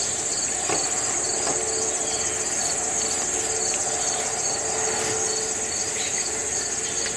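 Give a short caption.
A chorus of field insects calling.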